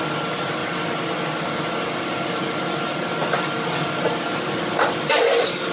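A plastic squeeze bottle pressed by hand, with a few light clicks and then, near the end, a short loud crackle lasting about half a second as the bottle is squeezed to push black filler through its nozzle. A steady background hum runs underneath.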